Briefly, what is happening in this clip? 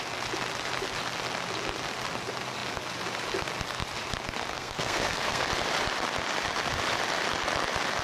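Steady rainfall, an even hiss of rain with scattered close drops ticking.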